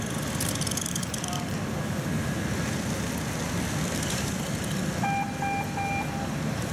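Wind rumbling and buffeting on the microphone on an open ship's deck, a steady low noise throughout. About four and a half seconds in comes a quick run of four short, high-pitched beeps.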